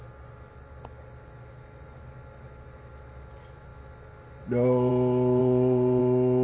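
A loud, steady, low-pitched hum with a buzzy edge, starting abruptly about four and a half seconds in and cutting off about two and a half seconds later, over a faint background hum.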